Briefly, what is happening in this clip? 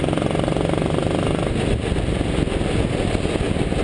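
Go-kart engine running hard through laps, its pitch rising and falling with the throttle and speed through the corners, heard from a camera mounted on the kart.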